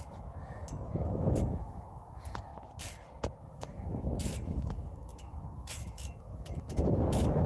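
Wind rushing over a handheld phone's microphone as a playground swing moves back and forth, swelling about every three seconds with each arc. Scattered faint clicks run through it.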